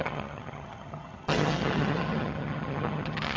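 Large 10- to 12-inch aerial firework shells. An earlier boom is echoing away at the start. A second, very loud boom comes about one and a half seconds in and rumbles and echoes on across a valley for seconds. Near the end there is a short stretch of crackling hiss.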